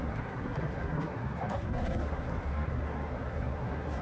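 Bus cabin noise from inside a Rokko-Maya Sky Shuttle bus as it drives slowly: a steady low engine rumble with road noise, and a few small knocks and rattles about one to two seconds in.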